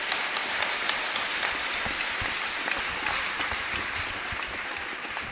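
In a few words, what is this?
crowd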